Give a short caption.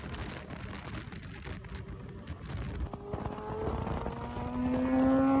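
Motorcycle engines running at road speed with wind rush.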